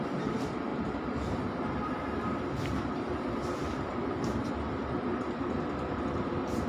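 Large-format inkjet banner printer running, its print-head carriage travelling back and forth over the flex sheet: a steady mechanical whir with a few light ticks.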